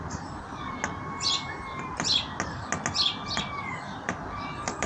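Sparrows chirping in short calls, among many sharp clicks or taps.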